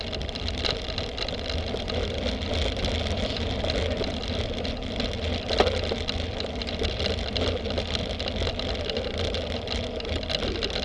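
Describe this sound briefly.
Cyclocross bike racing in a pack, heard from a camera mounted on the bike.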